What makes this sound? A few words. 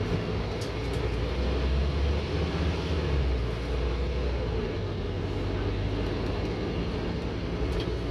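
bus engine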